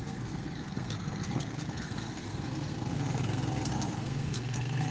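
A motor engine running steadily at idle, a little louder from about three seconds in, with scattered light clicks over it.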